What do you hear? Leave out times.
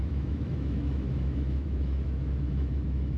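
Ferry engines running steadily under way, a deep, even drone, over the rushing of the churning wake water.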